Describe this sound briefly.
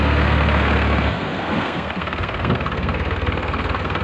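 Powertrac Euro 55 tractor's diesel engine running steadily under load as it drives a rotavator through a flooded paddy, with a broad wash from the blades churning mud and water.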